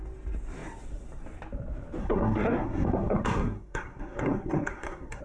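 Wooden blocks and metal parts being handled and set down on a wooden workbench: irregular knocks, clatter and scraping, busiest from about two to three and a half seconds in.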